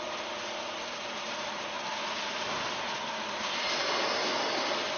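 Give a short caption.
Paper egg tray production line running: a steady mechanical whir with a constant whine, swelling louder a few times.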